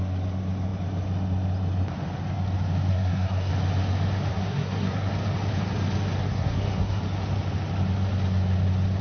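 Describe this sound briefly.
Kubota DC-70 rice combine harvester running steadily as it cuts and threshes rice.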